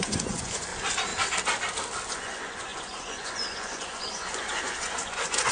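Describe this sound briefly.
Belgian Shepherd (Groenendael) dog panting in quick, rhythmic breaths, with a few short noises in between.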